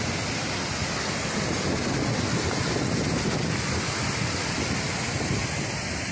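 Waterfall in full flow, its white water roaring steadily.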